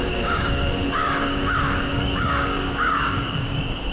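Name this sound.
crow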